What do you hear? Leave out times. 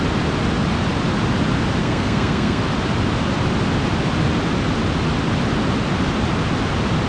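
BE-7 rocket engine thrust chamber assembly, burning liquid hydrogen and liquid oxygen, firing steadily in a static hotfire test: a loud, even, unchanging rushing noise.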